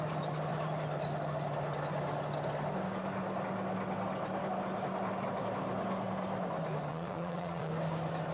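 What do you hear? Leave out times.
Diesel engine of heavy earthmoving equipment running steadily under a wide rush of noise.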